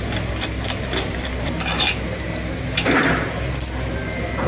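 Small metallic clicks and clinks of steel engine parts being handled at the crankshaft nose as a timing sprocket is fitted. There is a short scrape about three seconds in and a sharp metal click just after it.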